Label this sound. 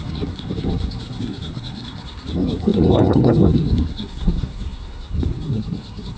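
wind, model airplane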